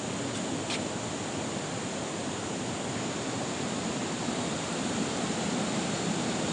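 Rushing water of a rocky forest stream, a steady rush that grows a little louder toward the end. A single light knock about half a second in.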